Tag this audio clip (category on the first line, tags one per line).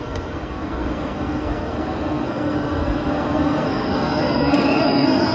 Sound effects > Vehicles
field-recording
Tampere
tram